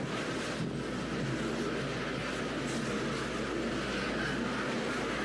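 Loaded freight wagons of a long diesel-hauled train rolling steadily past close by, their wheels clattering on the rails.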